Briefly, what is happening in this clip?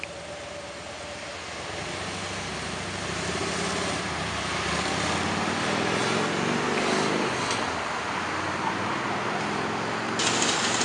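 Harley-Davidson V-twin motorcycle engines idling and pulling away in street traffic.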